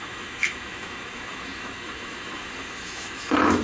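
Handling noise of a turned wooden piece being lifted away from the lathe: a single light click about half a second in, then a short clatter of knocks about three and a half seconds in, ending in one more click.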